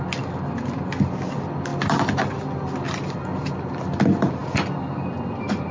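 Handling noises as a compact hair dryer is slid into a mesh laundry net: scattered light clicks and knocks of hard plastic, the two loudest about two seconds and four seconds in.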